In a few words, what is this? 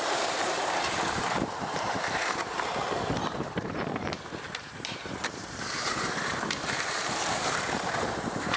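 skateboard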